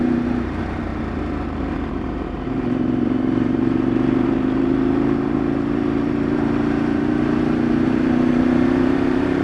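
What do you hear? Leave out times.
Ducati 848 EVO's L-twin engine running under load while riding, its pitch easing off and climbing back several times with throttle and gear changes.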